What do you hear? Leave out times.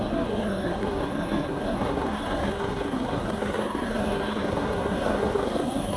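Twin-turbine Eurocopter AS365 Dauphin helicopter approaching to land, its rotor and engine noise growing steadily louder as it closes in.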